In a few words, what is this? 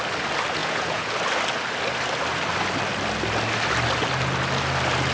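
creek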